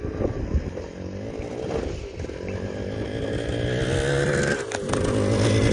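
An engine running steadily, growing louder over the last few seconds, over rumbling wind noise on the microphone.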